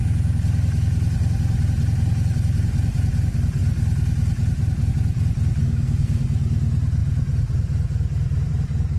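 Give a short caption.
1987 Honda VF1000F2's V4 engine idling steadily while it warms up after a cold start.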